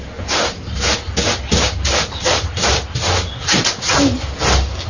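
Short straw hand broom sweeping a floor: a quick, even rhythm of brushing strokes, about two or three a second.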